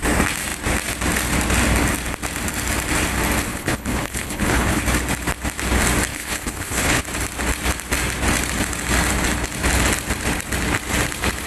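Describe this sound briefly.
MIG welding arc on steel plate.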